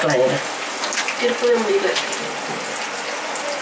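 Oil sizzling steadily in a frying pan as bread pieces deep-fry, with a few light ticks and pops.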